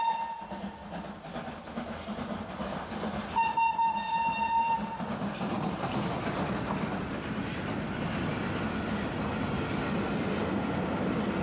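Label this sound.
steam train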